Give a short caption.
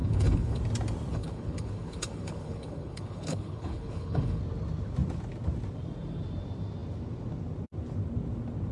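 Engine and road noise heard from inside a moving car, a steady low rumble.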